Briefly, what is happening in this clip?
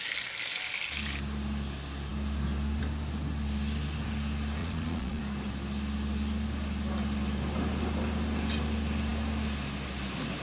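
Pork neck pieces sizzling in butter on a hot metal griddle pan, a dense steady frying hiss.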